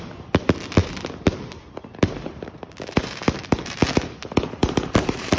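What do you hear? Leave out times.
Samurai Shodown 200-shot firework cake firing a fast, unbroken volley.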